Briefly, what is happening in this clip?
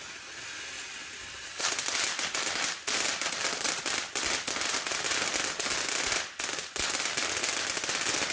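Ground fountain firework spraying sparks.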